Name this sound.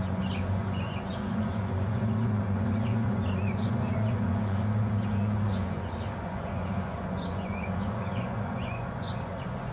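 birds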